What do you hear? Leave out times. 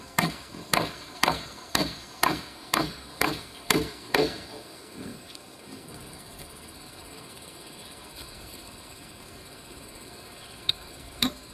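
Hammer blows on wood while building a fence.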